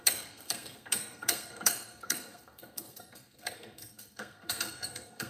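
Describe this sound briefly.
Hammer striking a punch to drive the copper core out of an aluminum heat sink held in a bench vise.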